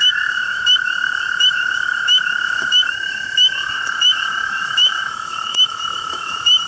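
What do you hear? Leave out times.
Night chorus of calling frogs.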